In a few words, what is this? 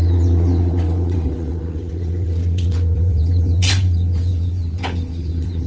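birds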